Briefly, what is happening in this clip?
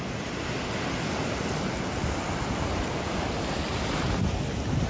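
Ocean surf washing onto the beach, with wind buffeting the microphone in uneven gusts.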